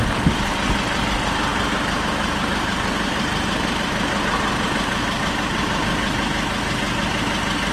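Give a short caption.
A vehicle engine idles steadily at a fuel pump.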